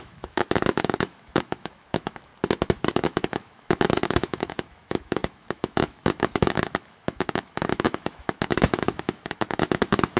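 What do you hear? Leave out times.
Aerial fireworks display.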